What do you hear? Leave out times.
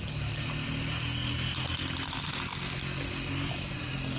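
Night insects calling steadily in several high, even tones over a low, steady hum.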